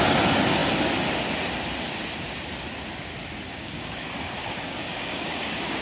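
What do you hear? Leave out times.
Small sea waves breaking and washing up a sandy beach, the surf swelling and fading in three slow surges.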